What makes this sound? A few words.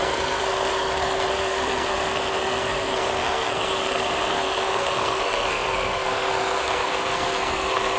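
car engine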